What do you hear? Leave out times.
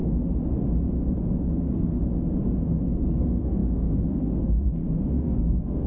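Steady road and engine noise of a car cruising at highway speed, heard from inside the car through a dashcam microphone, with a faint steady hum over the low rumble.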